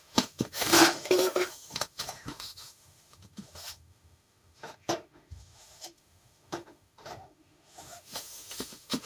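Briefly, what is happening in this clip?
Red plastic party cups being handled and set onto a stacked cup tower: crinkling, scraping and light plastic clacks, in two busy spells with a few single clicks between.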